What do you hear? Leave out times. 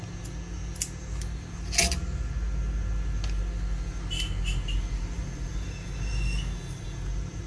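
A steady low machine rumble from the repair bench.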